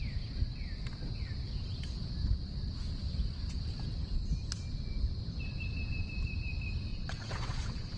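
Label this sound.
insects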